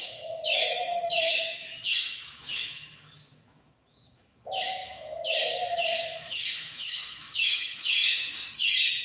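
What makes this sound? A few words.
budgie chicks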